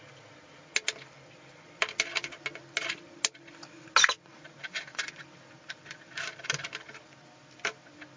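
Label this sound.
hand handling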